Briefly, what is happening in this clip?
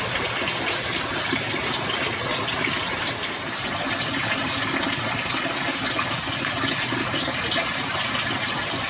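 Running water flowing steadily, an even, unbroken noise.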